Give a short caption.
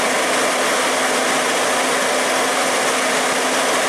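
Parked fire apparatus engines running: a steady, unchanging engine drone with a constant low hum.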